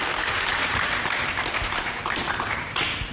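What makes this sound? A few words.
applause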